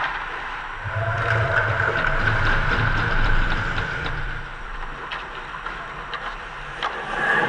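Ice hockey play on a rink: skates scraping and carving the ice, with scattered sharp clicks of sticks and puck. A low hum swells in the middle and fades again.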